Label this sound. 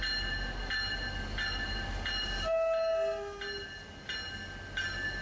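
train horn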